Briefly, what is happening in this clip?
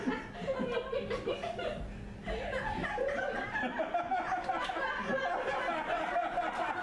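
Audience laughing, with voices talking over it.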